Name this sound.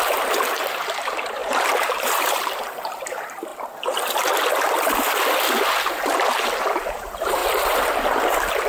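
sea waves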